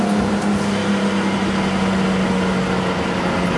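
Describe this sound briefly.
Turbocharged BMW E46 M3 race car's engine heard from inside the stripped cabin, its pitch falling slowly as the car slows off.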